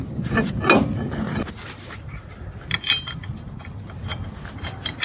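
Metal clinks and rubbing as a steel half-shaft flange is turned against the hub and slid over the wheel studs, with one sharp metallic knock about a second in and lighter clicks and faint pings after.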